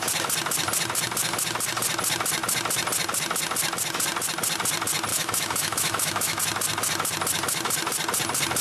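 Old stationary engine running steadily, an even, rapid beat of strokes several times a second.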